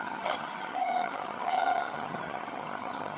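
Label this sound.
ambience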